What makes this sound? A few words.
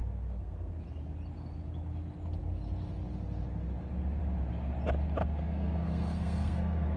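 road traffic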